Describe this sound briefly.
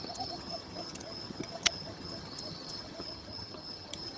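Night insects, crickets or katydids, keeping up a steady, rapid, pulsing high trill.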